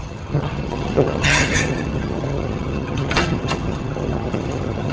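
Door sounds in a quiet room: a few soft knocks, a brief swish about one and a half seconds in, and a dull thump a little past three seconds.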